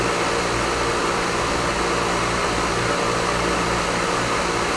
Sound effects > Other mechanisms, engines, machines
MACHFan-Blue Snowball Microphone, MCU Large, Turn On, Run, Off Nicholas Judy TDC
A large fan turning on, running and turning off.